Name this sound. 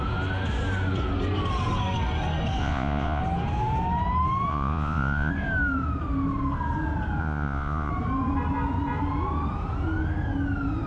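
police siren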